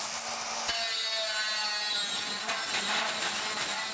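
Cordless angle grinder with a carbide-tipped multi-tip saw blade cutting through thin sheet steel. It is a steady high whine mixed with harsh cutting noise. About a second in, the blade bites and the motor pitch dips briefly, then the cut runs on evenly.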